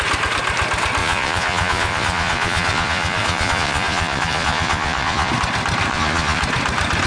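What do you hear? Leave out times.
Quick G1000 two-wheel hand tractor's Yanmar single-cylinder diesel engine running steadily under working load as it drives its cage wheels through a flooded rice paddy, with a fast, even beat.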